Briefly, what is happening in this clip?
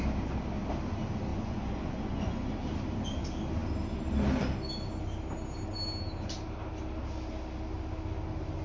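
Interior sound of a Kanto Railway Joso Line diesel railcar slowing into a station: a steady rumble of wheels and engine that gradually eases off.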